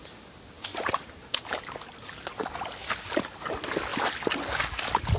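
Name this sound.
water splashing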